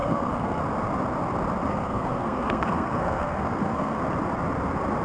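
Brook rapids running over boulders: a steady, full rush of whitewater.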